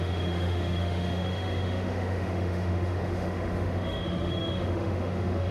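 Komatsu PC400LC-8R excavator's diesel engine running steadily while the cab monitor's alarm buzzer beeps three times, a long beep and then two shorter ones. The alarm signals fault code CA3131: the newly fitted fuel control dial is reading below its range.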